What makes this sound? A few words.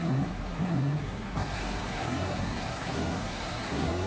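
car engine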